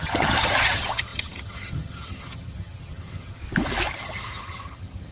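A hooked pike thrashing at the water's surface: a loud splash lasting about a second, then a second, shorter splash about four seconds in.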